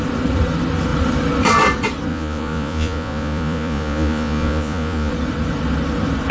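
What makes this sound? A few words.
frying pan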